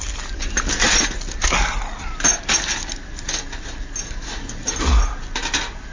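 Wire-mesh live trap with a raccoon inside rattling and clinking as it is handled and set on pavement, with a dull thump about five seconds in.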